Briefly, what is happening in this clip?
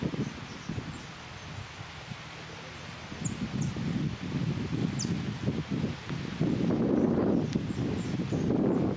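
Gusting wind buffeting the microphone.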